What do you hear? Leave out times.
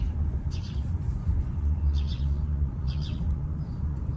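Small birds chirping in short, high, repeated notes over a steady low rumble.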